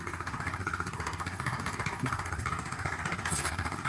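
An engine running steadily at idle: a fast, even, pulsing rumble that does not change. A short sharp noise cuts through it about three and a half seconds in.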